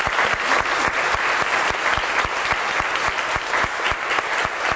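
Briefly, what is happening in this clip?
Audience applauding.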